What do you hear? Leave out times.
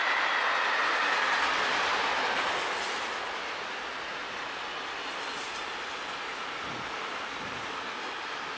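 Freight train of flat wagons and tank wagons rolling past close by at speed.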